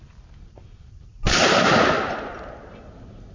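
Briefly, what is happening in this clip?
300 Blackout rifle firing.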